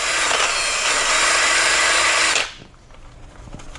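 Cordless drill spinning a rubber decal-remover eraser wheel against a wheel rim, rubbing off leftover wheel-weight adhesive: a steady abrasive hiss over a faint motor hum. It cuts off suddenly a little past halfway.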